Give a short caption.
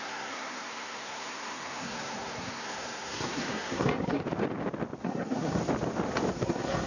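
Storm-force wind rushing through dense shrubs and trees, leaves thrashing, with gusts buffeting the microphone.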